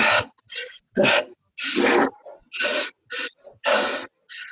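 A person breathing hard after exercise, with loud gasping breaths about once a second: catching their breath in the rest after a round of reverse lunges.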